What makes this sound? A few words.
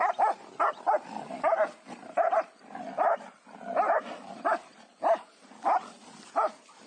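dog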